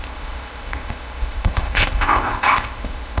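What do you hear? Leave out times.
Typing on a computer keyboard: scattered single keystrokes.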